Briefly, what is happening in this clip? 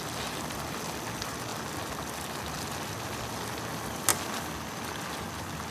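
Squash and shrimp in broth boiling in a pan, a steady bubbling hiss, with a few sharp clicks.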